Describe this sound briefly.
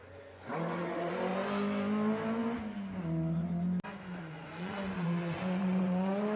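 Rally car engines at high revs. A fainter engine falls away in pitch.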